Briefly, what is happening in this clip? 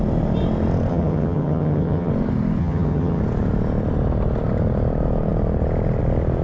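Motorcycle engine running under way with steady wind and road noise on the microphone; the engine note shifts in pitch several times.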